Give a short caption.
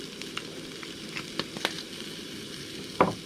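Food frying in a cast iron skillet on a Coleman gas camping stove: a steady sizzle.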